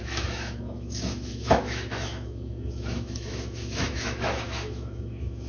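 Kitchen knife sawing through a piece of beef onto a wooden cutting board: a series of soft scraping strokes, with one sharper knock of the blade on the board a little under two seconds in.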